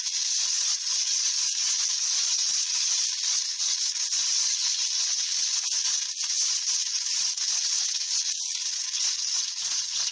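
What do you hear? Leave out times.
Cut potato pieces sizzling as they fry in hot oil in a kadai.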